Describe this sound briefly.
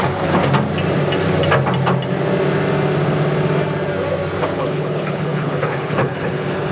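Caterpillar 321 hydraulic excavator's diesel engine running steadily under working load, its note shifting a little as the hydraulics move the boom, with scattered scrapes and knocks as the bucket drags through soil and stones.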